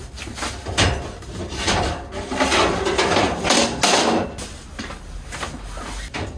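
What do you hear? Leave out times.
Shelving being assembled: a string of sharp knocks, clicks and clatter as parts are fitted together and set down, with a few short pauses.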